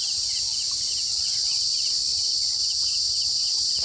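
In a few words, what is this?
insects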